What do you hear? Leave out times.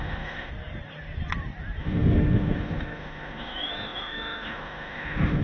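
Outdoor ambience: wind gusting on the microphone in rumbling stretches, with faint short calls scattered over it.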